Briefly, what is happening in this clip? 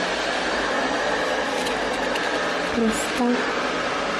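Steady fan-like hiss of moving air.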